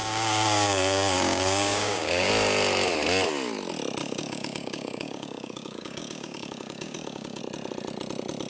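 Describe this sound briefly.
Holzfforma G660 two-stroke chainsaw running at full throttle and cutting through a red oak log, its engine pitch sagging and recovering under load.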